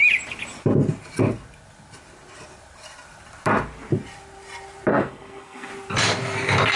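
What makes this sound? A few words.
bird, wood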